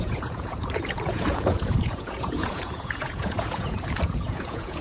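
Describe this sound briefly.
Water splashing and lapping around a kayak as it is paddled across choppy water, with irregular splashes from the paddle strokes. Wind blows across the microphone.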